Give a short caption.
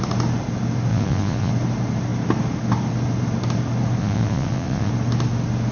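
Computer keyboard typing, faint: scattered single key or button clicks.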